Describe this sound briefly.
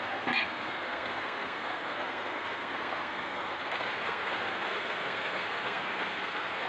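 Steady hiss of rain falling.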